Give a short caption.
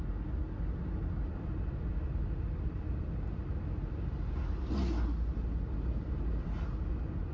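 Steady road noise heard from inside a moving car's cabin: the low rumble of tyres and engine at cruising speed.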